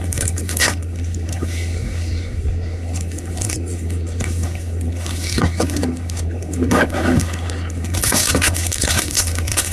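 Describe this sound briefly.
Plastic shrink wrap being torn and peeled off a CD jewel case.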